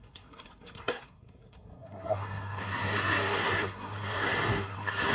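Wood lathe spinning a wooden spindle. About one and a half seconds in, a hand-held turning chisel starts cutting, and a loud, continuous scraping of shavings coming off the wood rises over the motor's steady hum. A few light clicks come before the cut begins.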